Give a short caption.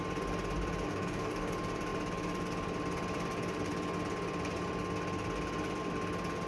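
Film projector running: a steady mechanical whirr and clatter with a constant hum.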